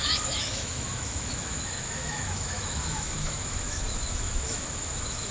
Soundwalk around Laura Montoya School. Midday, windy and warm.